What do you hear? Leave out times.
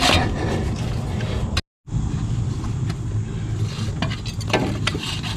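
Hand wire brush scrubbing rust off a truck's lower shock-absorber stud in quick back-and-forth strokes, metal bristles rasping on metal.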